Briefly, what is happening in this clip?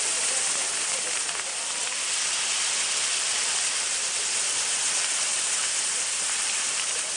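Maltese ground fireworks (nar tal-art) burning: the spinning firework wheels' spark-jets give a loud, steady rushing hiss.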